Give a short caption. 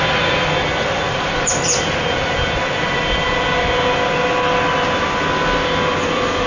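Engine drone of a low-flying gypsy moth spray aircraft, a steady hum fading as it moves away.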